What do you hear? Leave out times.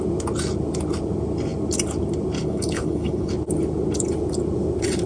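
A person biting into and chewing a thick, firm oatmeal cookie: a run of small irregular chewing clicks.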